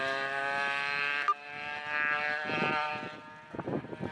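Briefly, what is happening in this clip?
Go-kart engine running on the track.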